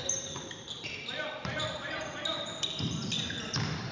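A basketball bouncing on a hardwood gym floor during play, with sneakers squeaking and players calling out. The room's echo lies over all of it.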